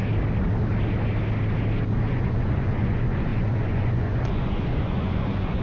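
Motorcycle riding at a steady cruising speed: a constant low engine hum under heavy rushing wind and road noise.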